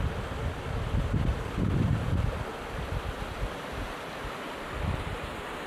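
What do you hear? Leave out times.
Small rocky woodland stream running and splashing over stones in a steady rush.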